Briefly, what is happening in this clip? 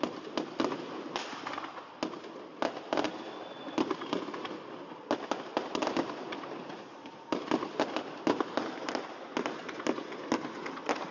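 Fireworks display: aerial shells bursting in quick succession, with many sharp bangs at an uneven rhythm and no break.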